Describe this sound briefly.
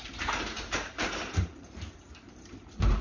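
A kitchen door is rattled and swung open: a few scraping, rattling strokes.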